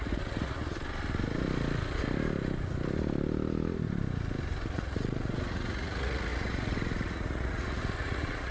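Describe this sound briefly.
Hero Xpulse 200 4V motorcycle's single-cylinder engine running while riding, its speed rising and falling with the throttle.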